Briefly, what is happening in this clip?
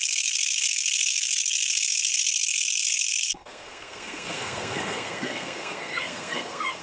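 Cattle lowing.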